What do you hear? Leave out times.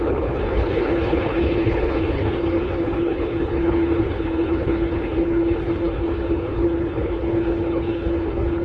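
Boeing 787-9 airliner's GEnx-1B jet engines running at low power during the rollout after landing, a steady whine with a strong single tone that fades gradually as the aircraft moves away.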